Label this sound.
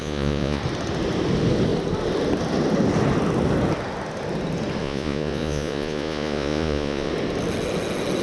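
wind and surf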